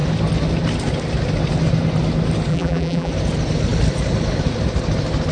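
A boat's engine running with a steady low hum, with wind rumbling on the microphone.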